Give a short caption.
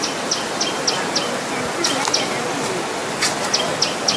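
Outdoor ambience.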